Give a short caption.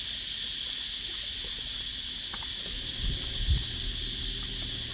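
A steady high-pitched insect chorus buzzing without a break.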